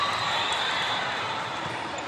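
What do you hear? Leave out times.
Indoor volleyball game sounds echoing in a large gym: the ball struck and hitting the floor, players calling to each other and spectators shouting, with short high sneaker squeaks on the hardwood court coming and going.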